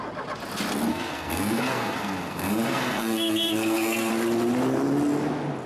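Car engine pulling away and accelerating, its note rising twice as it goes up through the gears, then running steadily as it drives off.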